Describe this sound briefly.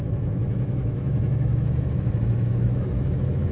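Logging truck's diesel engine running steadily while driving.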